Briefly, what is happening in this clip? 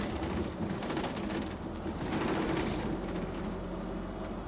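Otokar Navigo T midibus engine idling while the bus stands still: a steady low drone with a rumble beneath it and a few short knocks.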